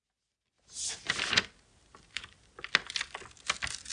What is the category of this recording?
Sound effects > Objects / House appliances